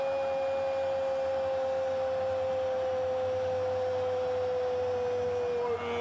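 A football commentator's long held goal cry, one sustained note sinking slowly in pitch, with a small catch about five and a half seconds in, over stadium crowd noise.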